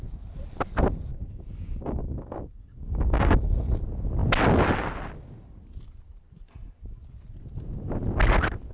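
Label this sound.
wind noise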